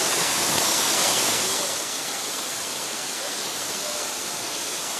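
Rushing water of a muddy river in spate, running fast over rocks below a small waterfall after a night of torrential rain; a steady rush that drops a little about two seconds in.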